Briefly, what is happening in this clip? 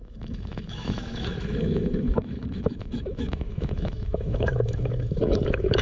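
Underwater water noise on a camera as a freediver swims up from depth: a low gurgling rush that swells and ebbs.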